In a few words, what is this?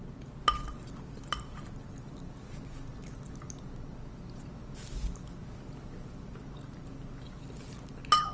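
spoon and bowl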